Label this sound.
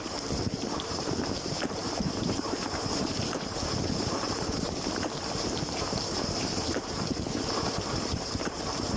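dishwasher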